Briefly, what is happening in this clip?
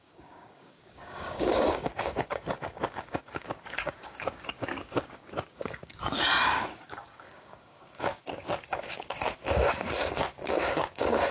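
Close-miked eating of noodles and kimchi.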